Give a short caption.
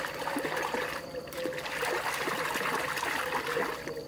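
Hands splashing in shallow river water, rinsing freshly caught fish.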